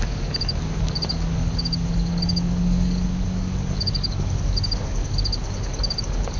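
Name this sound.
cricket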